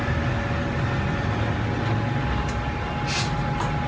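Steady low machine hum carrying two faint steady tones, with a few light clicks in the last second and a half.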